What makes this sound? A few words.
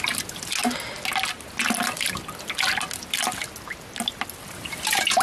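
rooster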